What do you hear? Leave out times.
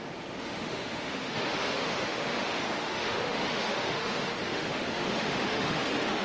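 Shore-break waves breaking and washing up the sand in a steady rush.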